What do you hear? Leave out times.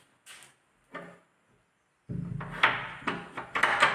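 Screwdriver and a metal barrel bolt clicking and knocking against a wooden door as the bolt is screwed on.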